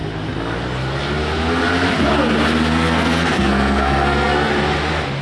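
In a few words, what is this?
motorcycle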